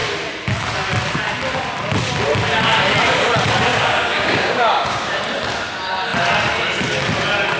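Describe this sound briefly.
Several young people talking and calling out in a large echoing sports hall, with balls bouncing on the hard court floor.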